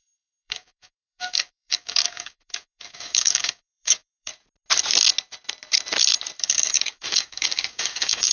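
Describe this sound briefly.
Scattered light clicks, taps and rustles of hands and a small mirror working around a Mercedes M112 V6's valve cover while the newly fitted gasket is checked for seating.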